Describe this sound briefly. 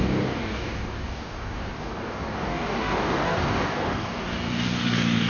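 Road traffic: motor vehicles driving past one after another.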